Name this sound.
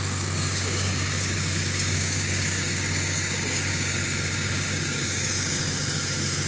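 tractor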